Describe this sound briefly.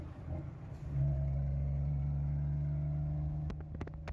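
Foden Alpha 420 truck's diesel engine running loud through a straight-pipe free-flow exhaust, heard from inside the cab.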